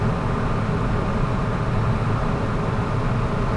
Soundscapes > Urban
Rooftop Vent Fan (Seamless Loop)
Seamless loop of a vent or air conditioner on a Finnish rooftop.
Fan, Loop, Sound, Spinning, Vent